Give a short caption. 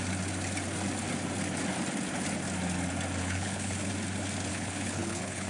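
Kubota DC70 combine harvester running steadily as it cuts rice: a constant, even engine hum with machinery noise over it, the pitch holding steady.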